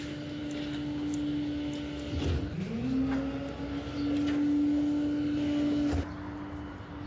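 Peterbilt garbage truck with a New Way body, its engine and hydraulic packer running with a steady whine. The pitch sags and recovers about two and a half seconds in, and knocks come about two and a half and six seconds in. After the second knock the whine gets quieter.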